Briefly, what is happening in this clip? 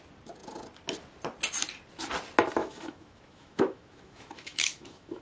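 Newspaper rustling and crinkling as a strip of it is handled and rolled around a wooden paper-pot maker.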